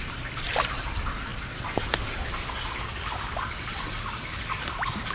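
Hooked crucian carp splashing at the water's surface as it is drawn in to the bank, with a few sharp ticks among the water noise.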